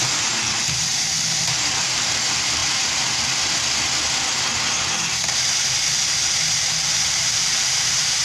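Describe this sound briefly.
Steady high hiss, with now and then a faint click from the plastic gears and joysticks of a hand-operated robotic arm kit being worked.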